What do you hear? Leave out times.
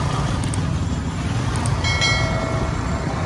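City street traffic heard from a moving motorbike: engines running and steady road rumble.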